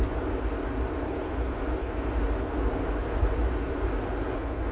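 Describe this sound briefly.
Road noise inside a rental-car shuttle van driving at speed: a steady low rumble of tyres and engine, with a few faint clicks.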